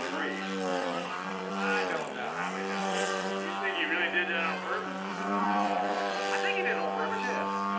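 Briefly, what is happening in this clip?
The propeller and gasoline engine of a large radio-controlled Pitts Model 12 scale biplane, a DA-100 engine of about 10 horsepower, running in flight. It holds a steady drone that sags in pitch and climbs back several times as the throttle is eased and reopened through aerobatic manoeuvres.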